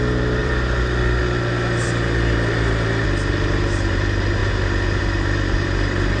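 BMW R1200R LC's boxer-twin engine running steadily while riding, with wind noise over the onboard microphone. The engine note drops slightly about three seconds in.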